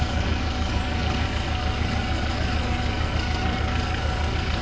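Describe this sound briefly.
An engine idling steadily with a low, even pulse.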